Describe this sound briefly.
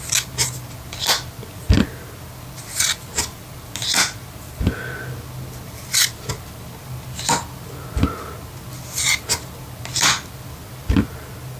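Paper trading cards being slid and flicked from a small stack held in one hand, one card at a time.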